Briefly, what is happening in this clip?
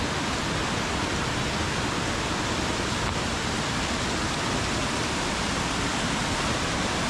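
Steady, loud rush of water from a mountain valley stream running in heavy rain.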